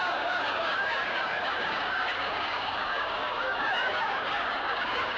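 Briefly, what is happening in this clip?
A live studio audience laughing steadily, with many voices overlapping and no break, from the soundtrack of a played-back 1950s sitcom clip.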